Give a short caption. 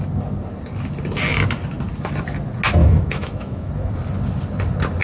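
Scattered sharp plastic clicks and brief crinkles as the sealed plastic packaging of a new laptop RAM module is opened by hand.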